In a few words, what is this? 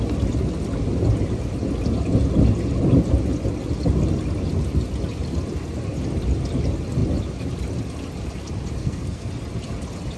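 thunder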